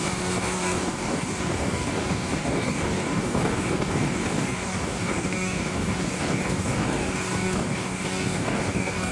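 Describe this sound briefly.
A 50 hp Johnson two-stroke outboard running steadily at high throttle, a boat planing at speed, with wind and spray rushing past the microphone.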